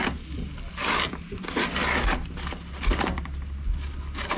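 Disposable aluminium foil pan crinkling and scraping in about five short bursts as potatoes are stirred in it on a grill.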